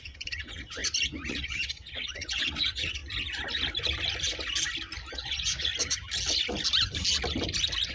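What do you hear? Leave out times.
A flock of budgerigars chattering continuously, a dense mix of quick warbling chirps and squawks, with scattered short clicks.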